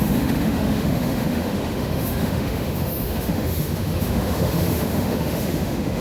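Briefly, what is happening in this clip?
Freight train passing close by. The locomotive's air horn sounds a long chord of several tones over the diesel engine rumble.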